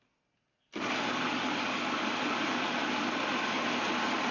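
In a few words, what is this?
food processor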